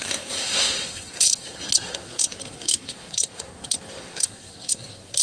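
Socket wrench ratcheting in short back-and-forth strokes as it loosens the timing-belt tensioner bolt, a sharp click about twice a second.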